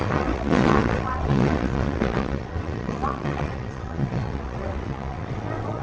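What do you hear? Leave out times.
Tokyu New 5000 series commuter train running, heard from inside the driver's cab: a steady rumble of wheels on rail with scattered clicks over rail joints.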